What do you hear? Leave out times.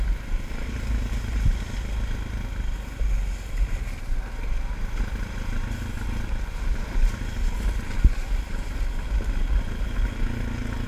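ATV engine running steadily at low speed.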